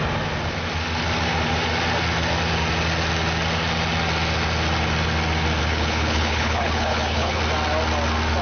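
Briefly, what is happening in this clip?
Farm tractor's diesel engine running hard under load as it pulls a weight-transfer sled, loud and steady, its pitch shifting now and then.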